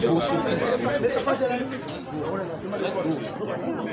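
Several people talking at once: overlapping, indistinct voices.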